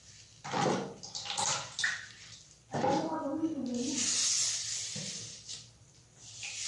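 Wet hissing and squishing of a comb and hands working a milk-and-egg mixture through soaked hair, with two short wordless vocal sounds about a second and two and a half seconds in.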